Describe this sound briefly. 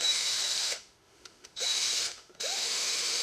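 A DeWalt cordless impact driver runs in about six short bursts, with quick spin-ups and spin-downs, driving the mounting screws of a small two-stroke engine's carburetor. Before the bursts there are faint clicks of parts being handled.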